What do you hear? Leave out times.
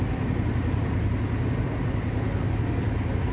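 Steady low rumble of the Shatabdi Express passenger train running at speed, heard from inside the coach, with faint scattered ticks.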